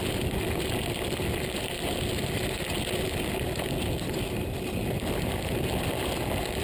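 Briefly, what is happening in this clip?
Montague Paratrooper Pro mountain bike rolling along a gravel trail: steady tyre noise on loose gravel with occasional small clicks and rattles.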